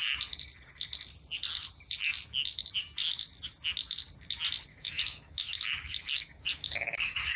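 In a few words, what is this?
frogs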